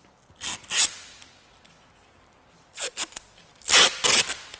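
Masking tape being pulled off the roll in several short, noisy rips, the loudest about three-quarters of the way through.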